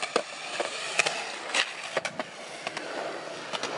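Skateboard wheels rolling over concrete, with a string of sharp clacks and knocks scattered through; the rolling grows louder near the end.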